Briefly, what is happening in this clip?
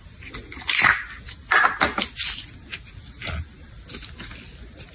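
Clear pink slime being squeezed, stretched and pulled apart by hand, giving irregular sticky clicks and pops.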